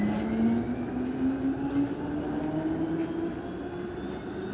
Soundscapes > Urban
Tram moving near station